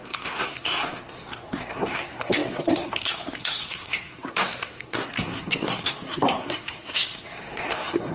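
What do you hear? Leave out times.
Close-up eating sounds: biting into and chewing braised meat off the bone, a dense run of short wet clicks and smacks of lips and teeth, louder in spells.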